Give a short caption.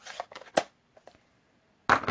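Paper and stamping supplies handled on a craft table.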